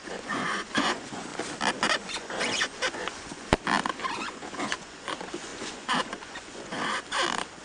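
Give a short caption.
Irregular rustling and scraping of an elephant-back ride, as the wooden howdah and the riders shift with each step the elephant takes.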